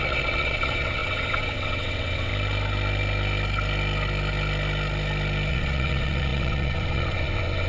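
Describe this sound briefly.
Steady low mechanical hum of the aquaponics system's pump, heard through the water from inside the fish tank, growing slightly louder over time.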